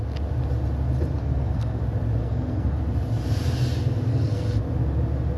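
Steady low rumble of a car, heard from inside the cabin, with a brief soft hiss about three and a half seconds in.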